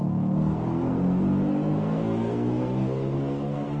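Motorcycle engine passing close by on the street, loud, its pitch rising as it speeds up and then levelling off.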